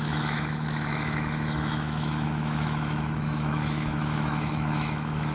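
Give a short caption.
John Deere 7920 tractor's six-cylinder turbodiesel with an open straight-pipe exhaust, running hard at steady speed under heavy load while pulling a laser land leveler through soil.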